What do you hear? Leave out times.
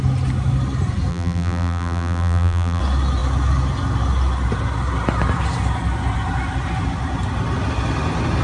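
Steady low engine rumble whose pitch slowly wanders, with a few light clicks over it.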